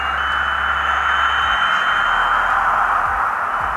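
Hornby HST model's HM7000 sound decoder playing the diesel power-car sound as the consist pulls away under throttle: a steady hiss of engine noise with a steady high whine that steps up slightly just after the start and fades near the end.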